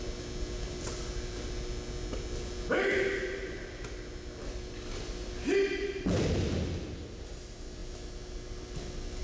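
Two short, loud shouts, one about three seconds in and another about five and a half seconds in. The second is followed at once by a heavy thud of a body hitting the mat in an aikido throw and breakfall. A steady hum lies underneath.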